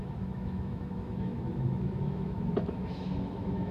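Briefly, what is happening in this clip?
SMRT C151 metro train pulling out of an underground station.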